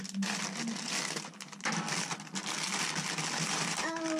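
Thin clear plastic toy bag crinkling and rustling as it is torn open and pulled off a squishy toy, with a short pitched vocal sound near the end.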